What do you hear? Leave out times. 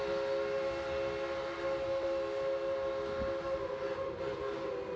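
Narrow-gauge steam train pulling out, rolling with a steady clicking rhythm.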